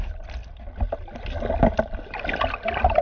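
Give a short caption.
Muffled underwater rush and gurgle of river current heard by a submerged GoPro in a shallow, rocky river, with frequent sharp clicks and knocks and a low rumble throughout.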